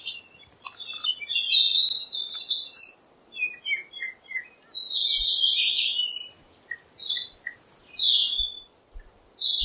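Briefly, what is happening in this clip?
Small songbirds chirping and singing in quick twittering phrases.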